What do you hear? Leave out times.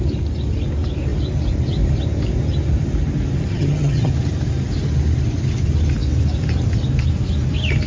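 Outdoor field ambience: a steady low rumble with small birds chirping now and then.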